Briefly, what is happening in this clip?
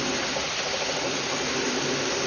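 Drill press running.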